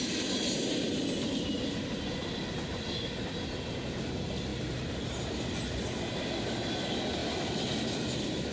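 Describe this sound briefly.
Freight train rolling past at close range: steady rumble and rattle of loaded freight cars' steel wheels on the rails, with clickety-clack over the rail joints.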